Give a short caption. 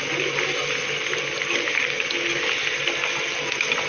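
Chicken pakoras deep-frying in hot oil in a kadhai: a steady sizzle of bubbling oil.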